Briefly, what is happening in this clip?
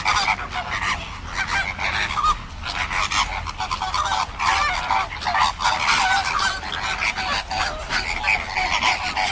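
A large flock of flamingos calling, many goose-like honks overlapping without a pause.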